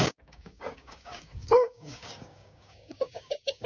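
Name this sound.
dog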